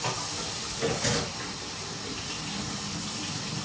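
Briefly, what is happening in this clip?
Butter melting and sizzling in a hot non-stick frying pan.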